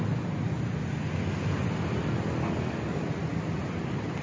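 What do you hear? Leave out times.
Steady low rumbling background noise, with no distinct events.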